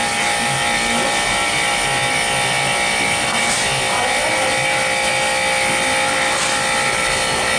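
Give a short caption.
Steady buzzing hum of a small electric motor turning a display turntable.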